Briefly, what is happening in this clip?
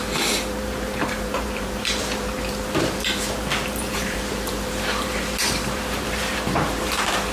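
Chopsticks clicking and scraping against small bowls while two people eat braised chicken, with short irregular eating noises. A faint steady hum runs underneath.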